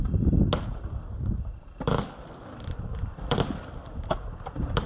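Aerial firework shells bursting in the sky, about six sharp bangs at uneven spacing with the loudest about two seconds in, over a low rumble.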